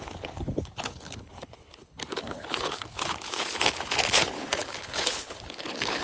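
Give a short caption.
Paper sack of wildlife corn crinkling as it is handled and opened, in irregular bursts, with rustling of dry leaves underfoot.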